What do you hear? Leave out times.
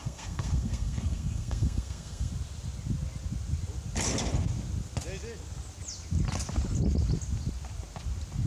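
Basketball bouncing and hitting on a hard outdoor court.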